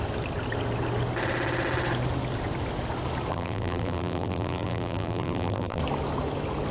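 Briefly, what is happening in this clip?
Creek water pouring steadily over the crest of a log V-weir into the pool below.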